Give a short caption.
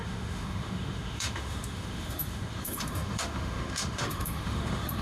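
Sharp metal clicks and clinks of a socket wrench and bolt on a steel silencer mounting bracket as the bolt is worked loose and the bracket is lifted away, over a steady low background rumble.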